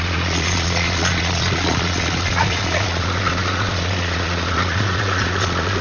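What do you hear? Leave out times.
Eicher 380 tractor's diesel engine running steadily as it drives along a road, a low drone heard from the seat.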